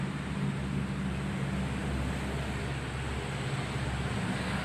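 Steady low mechanical hum over an even background noise.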